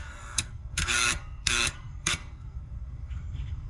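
AC condenser contactor buzzing in four short, irregular bursts in the first two and a half seconds, each half a second or less. This harsh electrical buzz is the sign of a failing contactor.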